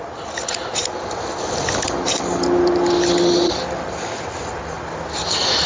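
Scattered sharp metallic clicks from a Ruger Wrangler .22 single-action revolver being unloaded, the cylinder turned by hand with the loading gate open as spent cases are ejected. A faint steady hum sounds from about two to nearly four seconds in.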